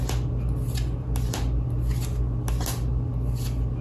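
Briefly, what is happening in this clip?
Trading cards being handled and flipped one by one.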